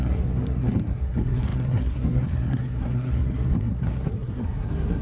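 Vehicle driving, heard from inside the cabin: a steady low engine and road drone with irregular light rattling.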